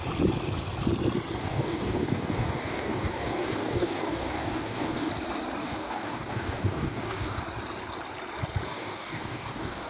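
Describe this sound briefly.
Shallow rocky stream flowing and trickling over stones.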